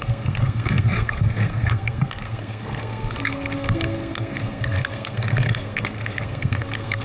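Walking along a wet, muddy track with gear on: scattered clicks and rustle of kit and footsteps, over an uneven low rumble of wind on the microphone.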